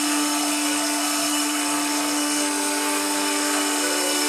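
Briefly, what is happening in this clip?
Unimat CNC lathe turning a workpiece with a Dyson vacuum cleaner running over it for chip extraction. There is a steady hum and hiss, with short rising and falling whines from the axis stepper motors as the tool moves.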